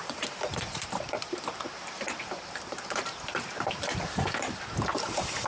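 Irregular small clicks and taps of a plastic Raymarine autopilot control unit being handled and worked out of its mounting at the wheel pedestal.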